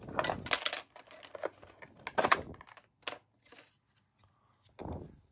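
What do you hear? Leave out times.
Black plastic housing parts of a Bodum electric coffee grinder being handled and fitted together during reassembly: scattered clicks, knocks and short rubbing scrapes of plastic on plastic.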